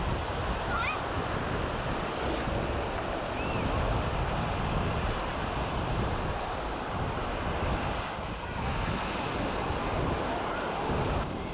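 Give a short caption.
Small surf washing onto a sandy shore, with wind gusting on the microphone and distant voices of beachgoers.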